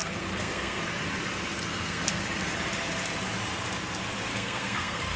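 Butter sizzling and faintly crackling under sandwiches toasting in a frying pan on a low gas flame, with a steady low hum underneath.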